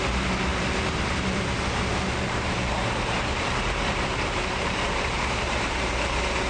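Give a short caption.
Street traffic with a large engine running steadily nearby: a constant low hum under the wash of passing vehicles.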